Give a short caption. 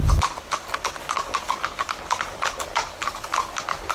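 Two horses' hooves clip-clopping on a wet paved lane, a quick, irregular run of hoof strikes.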